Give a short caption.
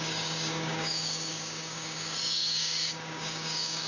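A powered grinding wheel runs with a steady hum while a Damascus steel knife blade is pressed against it in repeated passes.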